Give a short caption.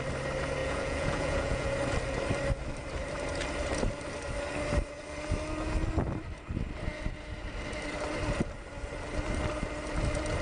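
Electric go-kart's dual 48-volt, 1,000-watt motors whining as it drives.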